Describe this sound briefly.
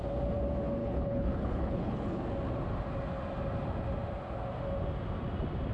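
A moving car's steady road and engine noise.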